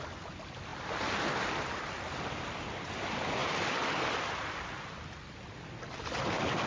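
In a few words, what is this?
waves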